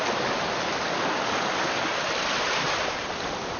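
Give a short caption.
Ocean surf washing: a hiss of waves that swells and ebbs several times.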